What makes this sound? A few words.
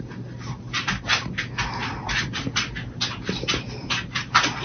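panting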